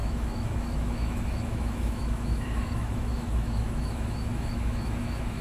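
Insects chirping in a steady, even rhythm of about three chirps a second, over a low steady rumble.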